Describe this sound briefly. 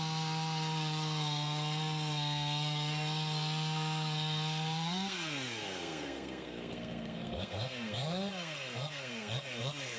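Ported Husqvarna two-stroke chainsaw with a new X-Cut C83 chain running at full throttle through a log, chips spraying. Its high engine note holds steady through three long stretches. In between.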